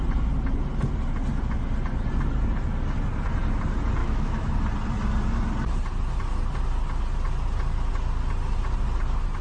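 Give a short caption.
Semi-truck's diesel engine running at low speed, heard from inside the cab as the truck maneuvers slowly across a lot.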